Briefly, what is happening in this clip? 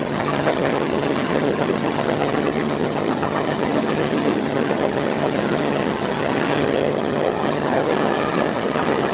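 Covered grain hopper cars of a freight train rolling steadily past: a continuous rumble of steel wheels on the rails, with repeated wheel clicks.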